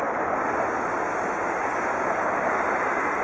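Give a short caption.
Bombardier Flexity Classic tram running on its rails: a steady rushing noise that grows slowly louder.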